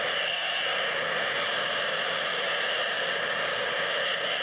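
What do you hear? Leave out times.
Underwater pressure-washer jet running steadily, a loud even hiss with steady tones, as it blasts a stainless steel intake pipe clean.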